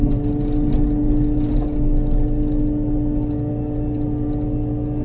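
Kubota KX080 excavator's diesel engine and hydraulics running steadily under digging load with a steady whine, while the bucket scrapes and knocks against rocky soil in a string of short clicks and clatters.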